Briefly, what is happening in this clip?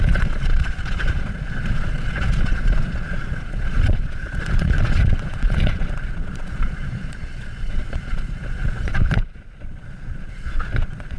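YT Capra full-suspension mountain bike descending a rocky trail at speed: wind rushing over the camera microphone, with frequent knocks and rattles as the bike hits rocks, under a steady high buzz.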